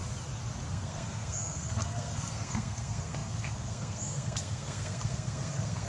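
Forest background with a steady high insect drone and a constant low rumble. A short high rising call sounds twice, and a few sharp clicks come through.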